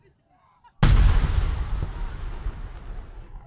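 A large aerial firework shell bursting: one loud bang about half a second in, followed by a long echo that slowly fades away.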